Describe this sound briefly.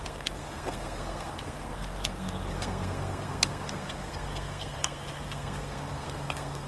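Metal garden rake working over bare, fine soil to cover broadcast-sown seed, with scattered sharp clicks and ticks.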